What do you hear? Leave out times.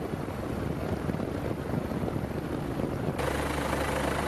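Helicopter engine and rotor noise: a steady, loud drone with a low hum.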